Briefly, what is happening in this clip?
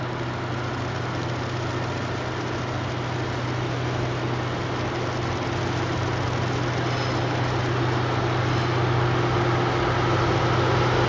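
Diesel train engine working steadily as the train approaches: a low, steady drone that grows gradually louder.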